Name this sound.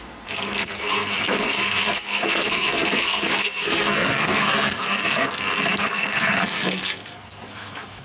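power drill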